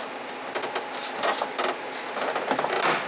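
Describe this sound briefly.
Ford Explorer's plastic liftgate trim panel being pulled and flexed by gloved hands: low scraping and rustling with a few sharp plastic clicks.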